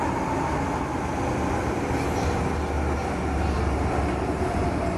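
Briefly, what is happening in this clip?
MTR M-Train electric multiple unit heard from inside the carriage while running underground: a steady rumble of wheels and running gear.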